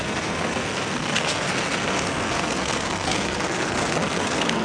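Kingda Ka roller coaster's hydraulic launch heard from the front-row seat: a loud, steady rush of wind on the microphone mixed with the rumble of the train as it speeds down the launch track and up the tower.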